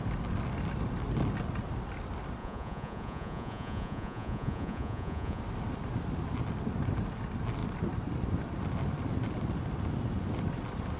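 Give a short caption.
Steady wind buffeting and rolling road rumble picked up by a handlebar-mounted action camera on a moving bicycle, with wet tyre noise from the rain-soaked path.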